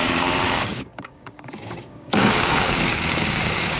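Cordless impact wrench hammering on the 14 mm nuts of a rear strut's top mount, in two runs: one stopping about a second in, a second starting a little past two seconds and running on, with a few small clicks between.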